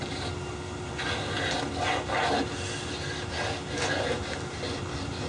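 Light, intermittent rubbing and scraping on masonite as the taped pieces are handled and super-glued along their joint, heaviest about one and a half to two and a half seconds in.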